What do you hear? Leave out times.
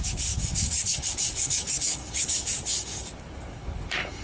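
A small stiff-bristled brush scrubs back and forth along the teeth of a rusty steel file, clearing rust loosened by a vinegar soak.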